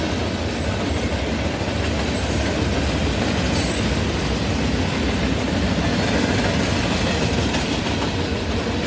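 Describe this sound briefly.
Freight cars of a Union Pacific mixed freight train rolling past: tank cars, covered hoppers and boxcars, their steel wheels running on the rails in a steady, loud rumble.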